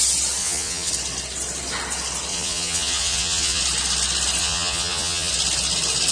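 A diesel-hauled train passing close below: a steady, loud rushing noise with a low engine hum underneath.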